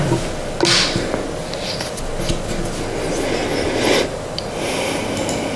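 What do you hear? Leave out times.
A few short clicks and knocks in a quiet small room.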